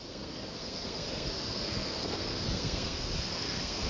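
Wide waterfall pouring into a deep pool: a steady rush of falling water.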